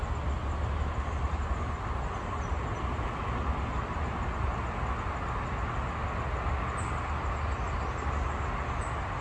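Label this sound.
outdoor ambience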